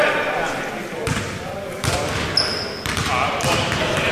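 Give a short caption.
Basketball game in a gym: players' voices calling out over the ball bouncing on the court floor, echoing in the large hall.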